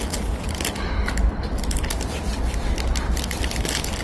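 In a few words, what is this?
snack wrapper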